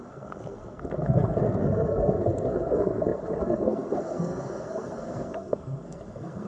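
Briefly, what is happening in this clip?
Scuba diver's regulator breathing underwater.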